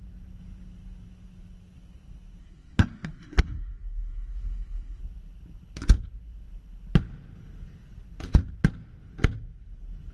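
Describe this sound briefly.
Aerial firework shells bursting.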